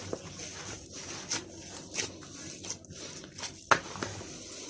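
A hand kneading and squeezing wet ground-meat köfte mixture in a plastic bowl: irregular soft squelches and slaps of meat, with a few sharper knocks against the bowl.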